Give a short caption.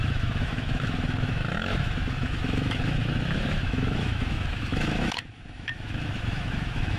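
Enduro dirt bike engine running under way over a rocky trail, with sharp knocks from the bike over stones now and then.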